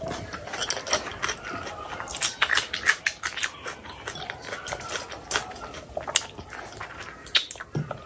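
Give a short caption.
Close-miked eating sounds of someone eating curry: wet chewing, lip smacks and quick clicks of the mouth, going on without a break.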